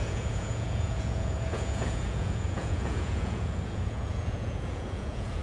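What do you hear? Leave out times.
Freight train cars rolling past with a steady low rumble and wheels clacking over the rail joints.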